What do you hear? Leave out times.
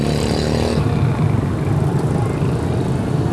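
Street traffic rumble with people talking in the background.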